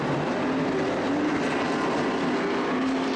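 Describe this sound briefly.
Dirt-track race trucks' engines running hard together around the oval, a steady loud din with several engine pitches wavering up and down as the trucks race past.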